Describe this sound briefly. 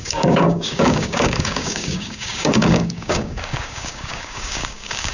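Ratchet tie-down strap being released from a canoe: a series of sharp metal clicks and clanks from the ratchet buckle, with knocks against the hull.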